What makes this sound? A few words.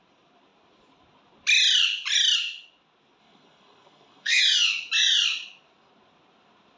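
parakeet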